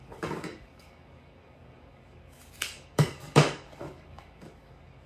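Handling noise at a craft table, with cotton rope and a plastic cutting mat being worked by hand: a brief rustle, then a few sharp clicks or taps about two and a half seconds in, the two loudest close together.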